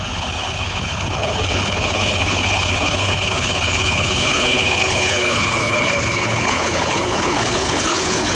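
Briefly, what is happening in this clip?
Freight train passing: the locomotive's low drone and whine build up.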